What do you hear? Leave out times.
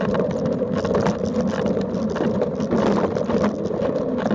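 A Land Rover driving, heard from inside the cab: a loud, steady engine drone with road noise.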